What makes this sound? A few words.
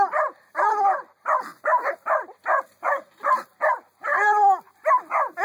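dog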